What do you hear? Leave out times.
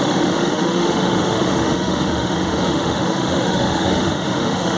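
Steady engine and tyre noise of a vehicle driving along packed beach sand.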